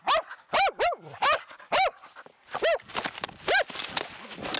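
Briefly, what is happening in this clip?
Bear dog baying at a bear.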